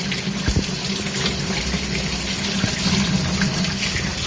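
Faucet running steadily into a utility sink, the stream splashing over a baby squirrel held under it and the hands washing it, with a faint knock about half a second in.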